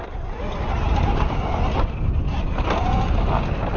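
Altis Sigma electric dirt bike being ridden over a dirt jump track: a steady low rush of wind on the microphone and tyres running over dirt.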